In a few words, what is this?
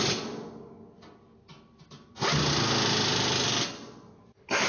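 impact wrench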